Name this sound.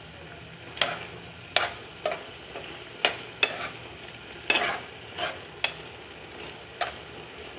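stir-frying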